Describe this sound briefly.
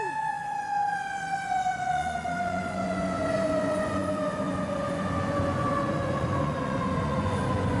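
Fire truck sirens on several responding apparatus: long wails that sweep up and slowly fall away.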